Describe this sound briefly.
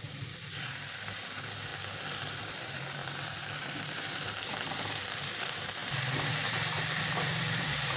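Chopped onion and capsicum sizzling in hot oil in a stainless-steel kadai while being stirred with a metal spatula and spoon.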